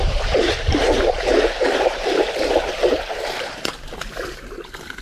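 Hooked barramundi thrashing and splashing at the water's surface, in quick repeated splashes that die down over the last second or two.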